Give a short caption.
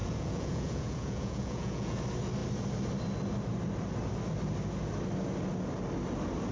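EMD end-cab diesel switcher locomotive running steadily as it rolls slowly forward pulling freight cars, its engine a constant low drone.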